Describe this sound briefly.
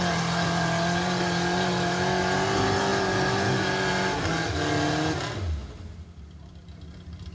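Off-road jeep's engine revving hard as it climbs a steep slope.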